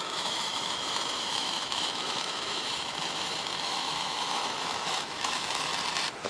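Hobby knife blade drawn steadily through a sheet of 3 mm Depron foam and the paper plans on top of it, a continuous scratchy hiss that shifts slightly in pitch as the cut follows a curve. The cutting stops about six seconds in, followed by a single light click.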